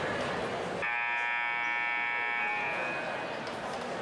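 Gym scoreboard horn sounding one long, buzzy blast that starts suddenly about a second in and fades out after about two seconds, the signal that the timeout is over, with crowd chatter around it.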